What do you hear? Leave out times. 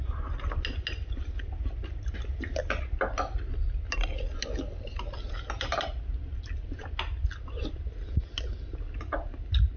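A person chewing a soft tapioca-pearl dessert, with many short wet mouth clicks, and a metal spoon clicking now and then against a glass bowl.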